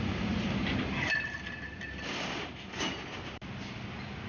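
Steady low engine hum. About a second in there is a brief high-pitched squeal with a few metallic clinks, and a single sharp click past the middle.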